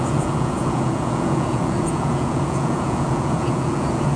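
Steady cabin noise inside a Boeing 737-800 in flight: the CFM56-7B engines and the airflow past the fuselage make a constant low rumble.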